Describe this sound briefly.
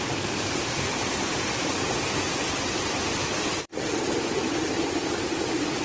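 Small rocky waterfall and stream: a steady rush of water over boulders.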